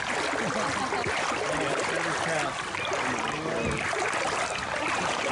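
Indistinct talk among several people over the steady wash of flowing river water.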